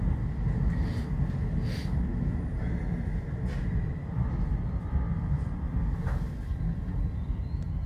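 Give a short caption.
Tobu 10030 series electric train running along the track with a steady low rumble.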